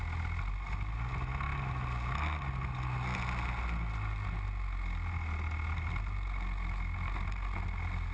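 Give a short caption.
Racing kart engines running at high revs, pitch repeatedly rising and falling as the karts accelerate and brake through the corners, with wind on the microphone.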